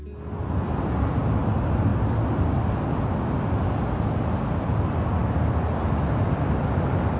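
Steady rushing noise of wind and ocean surf. It fades in over the first second and cuts off abruptly at the end.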